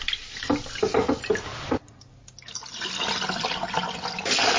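Short-grain rice being washed by hand in a glass bowl of water, with sloshing and small splashes as the grains are swirled. After a brief break, the cloudy rinse water is poured off, building to a steady rush of water near the end.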